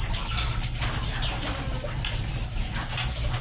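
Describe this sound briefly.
A colony of white-rumped shamas chirping constantly, many short high calls overlapping without a break, with occasional brief wing flutters.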